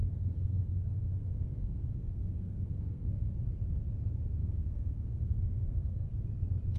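Steady low rumble with no clear tone, and a single short tick near the end.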